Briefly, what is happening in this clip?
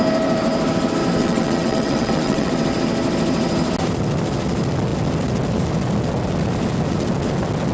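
Bell 206 JetRanger helicopter in flight, heard from the cabin with the doors off: steady turbine whine over the rotor and a constant rush of wind.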